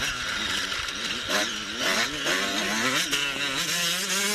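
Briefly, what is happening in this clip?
Husqvarna TC 85 two-stroke motocross bike being ridden, its engine revving up and backing off again and again as the throttle is worked.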